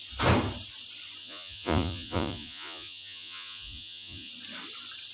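Chicken karahi gravy sizzling steadily in a steel pan, with three soft knocks in the first two and a half seconds.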